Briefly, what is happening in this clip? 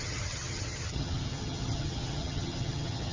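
Sodablasting rig running: an air compressor's engine gives a steady low hum under a loud rushing hiss of blasting air.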